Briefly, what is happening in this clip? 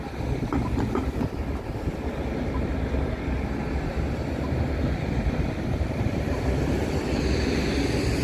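Road traffic crossing a level crossing with tram and railway lines.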